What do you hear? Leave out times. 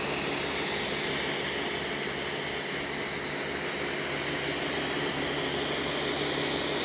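Compressed air foam jetting from a fire engine's bumper turret nozzle: a loud, steady hiss, over the steady drone of the engine and pump.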